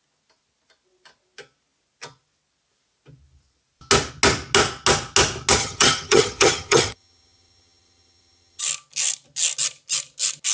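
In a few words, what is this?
ratchet screwdriver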